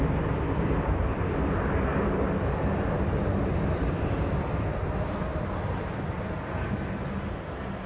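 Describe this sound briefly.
Boeing 747-400 freighter's four jet engines during the climb after takeoff: a deep, steady rumble that fades evenly as the aircraft pulls away.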